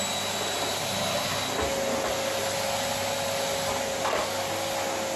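Canister vacuum cleaner running steadily, a constant rushing hiss with a faint steady whine. A few light knocks sound over it, the loudest about three-quarters of the way through.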